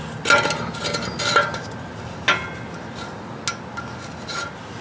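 Light metal clinks as a tape measure is set against the end of a rusted exhaust pipe, each with a short ring. There are about seven, uneven in spacing, and they grow fainter after the first couple of seconds.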